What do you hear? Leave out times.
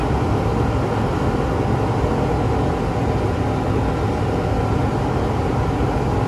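Microlight aircraft's propeller engine droning steadily, heard inside the cockpit.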